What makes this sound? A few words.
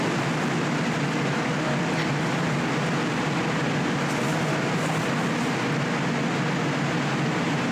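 machine noise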